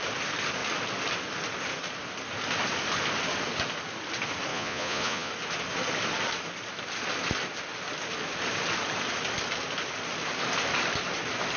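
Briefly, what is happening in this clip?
Heavy rain mixed with hail pelting a flooded paved driveway and nearby shrubs: a dense, steady hiss of drops on water, with a few sharper taps now and then.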